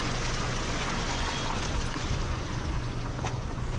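Vehicle engine running slowly as the car creeps over a rough, rocky off-road track, under a steady noisy rush, with a few faint knocks.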